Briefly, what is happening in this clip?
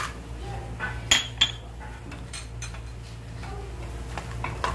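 Cashew nuts tipped off a plate into a small frying pan of hot ghee.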